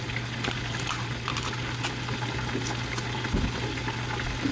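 Fresh bamboo shoot's outer sheaths being pulled off by hand: scattered crisp snaps and rustles, with a couple of dull knocks in the second half. Underneath is a steady low hum and hiss.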